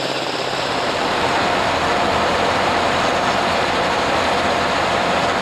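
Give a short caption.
Giant self-propelled snow blower running hard and throwing snow: a heavy, steady engine and rotor din.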